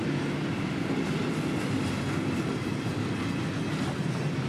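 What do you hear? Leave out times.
Vossloh G2000 BB diesel-hydraulic locomotive approaching and passing close by.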